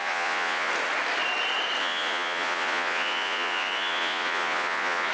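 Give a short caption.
An audience of children and adults applauding, steady clapping throughout.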